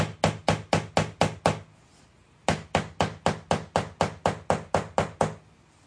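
Rapid knocking on a clear plastic bath bomb mold packed with mix, about four knocks half a second in two runs with a pause of about a second between them. The knocking compacts the mix and frees it from the sides of the mold.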